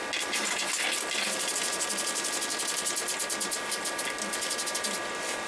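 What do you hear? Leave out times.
Hand tools at work on a car engine: light rubbing and scraping.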